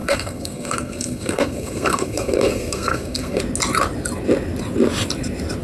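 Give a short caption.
A person biting and chewing a thick piece of edible clay close to the microphone, with sharp crunches.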